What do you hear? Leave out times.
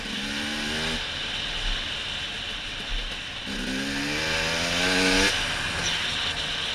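Dirt bike engine heard from the rider's helmet, revving up again and again, its pitch rising with each burst of throttle, over steady wind and trail noise.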